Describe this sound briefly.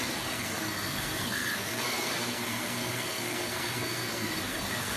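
Bagless upright vacuum cleaner running steadily as it is pushed back and forth over an area rug, its hum shifting slightly with the strokes.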